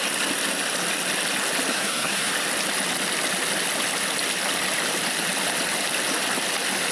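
A small taiga stream running over a little waterfall: a steady, even rush of splashing water.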